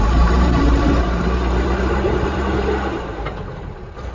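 Tata backhoe loader's diesel engine running as the machine drives off, its sound fading over the last second or so. A single sharp knock near the end.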